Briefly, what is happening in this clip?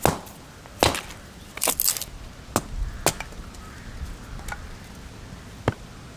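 Firewood being chopped into kindling.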